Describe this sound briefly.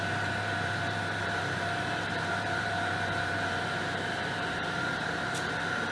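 Deckel FP3 NC milling machine running under power: a steady mechanical hum with a couple of steady higher tones over it.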